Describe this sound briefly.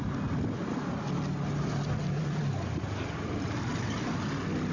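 Steady street traffic noise, led by a low engine hum from motor vehicles that shifts slowly in pitch.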